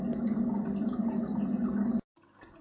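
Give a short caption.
Water from a paludarium's small waterfall trickling and dripping, over a steady low hum.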